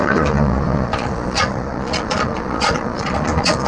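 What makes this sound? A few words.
transmission jack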